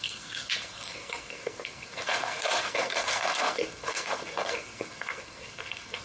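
Close-miked chewing of cheese-dipped fast food, with wet lip smacks and mouth clicks that are busiest about two seconds in.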